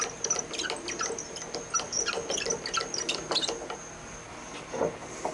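Light, irregular metal clicks and ticks as a South Bend lathe's crossfeed handle is cranked and the cross-slide is worked loose from the saddle. They die away about three and a half seconds in, followed by two soft knocks as the cross-slide is slid along the dovetail.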